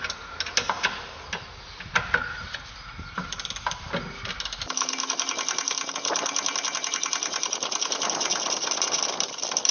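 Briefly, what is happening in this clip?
Socket ratchet working a brake caliper carrier bolt on a BMW E39 rear hub. First come scattered metal clinks and knocks as the wrench is fitted.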